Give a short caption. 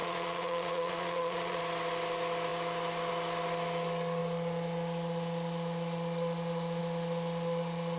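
Homemade Tesla turbine running steadily at about 10,000 rpm on 15 psi: a steady hum with several higher tones over a high hiss.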